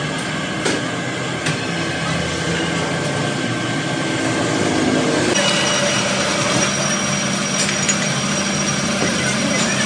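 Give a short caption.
Brake drum lathe running with a steady machine hum and whine.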